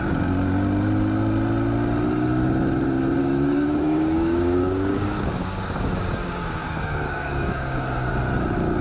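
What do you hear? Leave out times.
Kawasaki KDX200SR single-cylinder two-stroke dirt bike engine revving under acceleration while riding, its note climbing again and again as the throttle is opened, with drops in between, over a steady rushing noise.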